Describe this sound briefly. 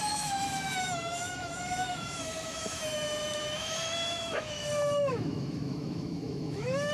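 Freewing Su-35S radio-controlled model jet's electric ducted fans whining steadily, the pitch slowly sagging.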